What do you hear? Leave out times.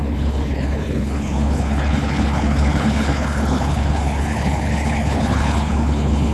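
Komatsu D85A-18 crawler bulldozer's diesel engine running steadily while the dozer works soil, a loud, deep, even engine note with no breaks.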